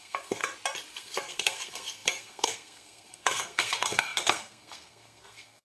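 A metal spoon stirring in a small stainless steel saucepan, with irregular clinks and scrapes against the pan, over the faint sizzle of butter frying red pepper powder.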